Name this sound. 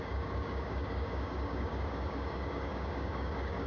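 locomotive engine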